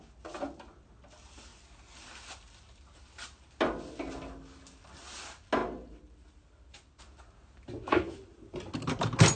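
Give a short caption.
Steel tool cart drawer and its metal drawer slides being handled: irregular metal clanks, clicks and knocks.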